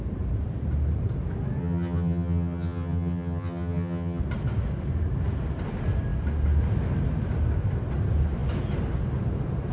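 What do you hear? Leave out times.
A (6) train of R62A subway cars approaches along an elevated steel track, its wheels rumbling steadily on the rails and growing a little louder.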